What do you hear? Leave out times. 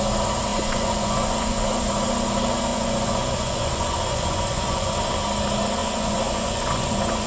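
Air compressor running steadily while a flat car tyre is inflated through an air hose and chuck.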